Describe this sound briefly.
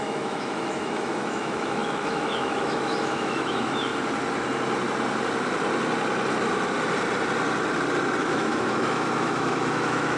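Mercedes-Benz G-Class running at crawling speed.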